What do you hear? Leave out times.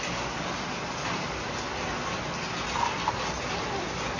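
Steady rain falling on wet surfaces, an even dense hiss.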